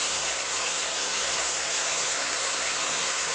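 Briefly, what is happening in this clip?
Steelcheng 950 W corded impact drill in hammer mode, boring into a masonry wall with a long 10-inch masonry bit and running steadily under load.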